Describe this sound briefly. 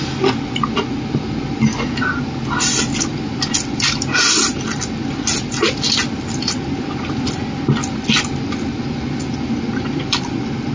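Close-miked mukbang eating sounds: chewing spicy fried noodles and sausage slices, with many small wet mouth clicks.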